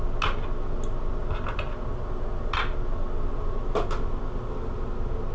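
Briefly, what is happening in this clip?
Long metal Meccano angle girders being handled, giving a handful of sharp, light clicks and taps at irregular intervals over a steady low hum.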